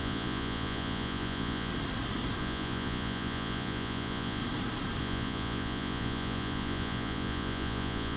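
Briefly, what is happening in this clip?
Steady drone of an airliner's engines and rushing airflow heard from inside the aircraft during descent, with a thin steady high whine running through it.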